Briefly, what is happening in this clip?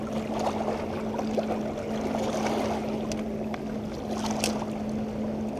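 Water lapping and sloshing, with a steady low hum throughout and a few light clicks.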